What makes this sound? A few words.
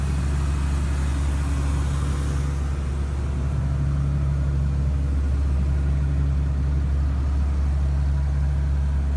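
diesel engine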